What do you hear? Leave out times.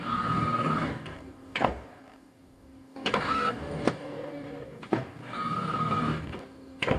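Model F1-DC semi-automatic screen printer cycling through bat prints.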